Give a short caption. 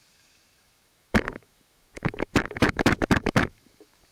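Clicking heard underwater: one sharp click.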